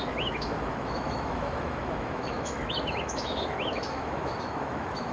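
Small birds chirping in short, quick rising notes, a few just after the start and a longer run of them in the middle, over a steady hum of nearby highway traffic.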